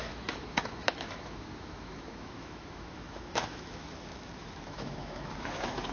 Skaters on Warschauerstr
skaters practicing tricks on the pavement outside Rewe on Warschauerstr near Revalerstr, recorded with a Tascam Dr-100 mk3, wind protection, uni mic.
Berlin, Germany, 18 July 2017